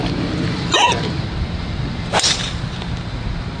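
Golf driver striking a ball off the tee: one sharp crack about two and a half seconds in, over a steady low hum. A brief vocal sound comes about a second in.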